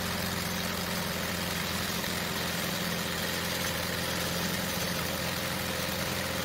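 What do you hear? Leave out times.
Timberchamp portable sawmill running, its engine-driven blades cutting through a log, a steady mechanical drone with a hiss from the cut.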